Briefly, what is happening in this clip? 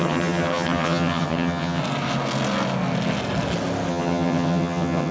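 Super truck race trucks' engines running at speed around an asphalt oval.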